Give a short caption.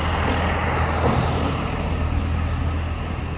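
A road vehicle passing by.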